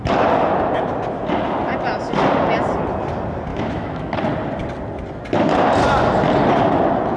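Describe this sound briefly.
Irregular thuds of balls being struck, each ringing out in a large echoing hall, over a constant background of indistinct voices.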